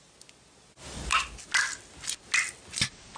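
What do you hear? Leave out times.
Hands pressing and squishing slime.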